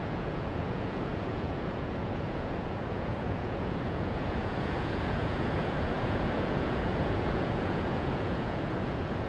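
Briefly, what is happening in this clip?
Ocean surf breaking and washing ashore: a steady rushing hiss that slowly swells and eases.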